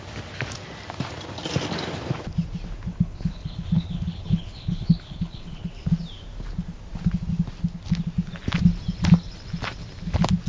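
Footsteps on a dirt trail at walking pace, dull thuds and small clicks several times a second close to the microphone.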